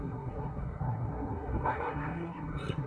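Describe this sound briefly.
Busy street traffic: a steady rumble of car and motorcycle engines.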